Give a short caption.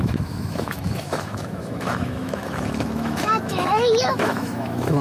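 Footsteps walking.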